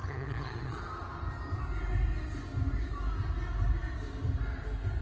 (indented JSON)
{
  "title": "Zhongzheng Dist., Taipei City - Mix",
  "date": "2013-10-10 11:57:00",
  "description": "The sound of the nearby protest gatherings, Cries of protest, Birdsong, Binaural recordings, Sony PCM D50 + Soundman OKM II",
  "latitude": "25.04",
  "longitude": "121.52",
  "altitude": "17",
  "timezone": "Asia/Taipei"
}